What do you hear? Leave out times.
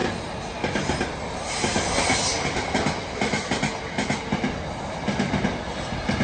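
GBRf Class 66 diesel locomotive, a two-stroke V12, passing at the head of a container freight train.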